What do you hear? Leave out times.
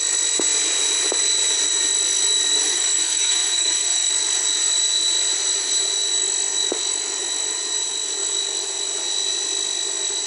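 PVC wood-plastic composite board extrusion line running.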